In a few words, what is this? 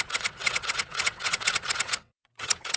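clicking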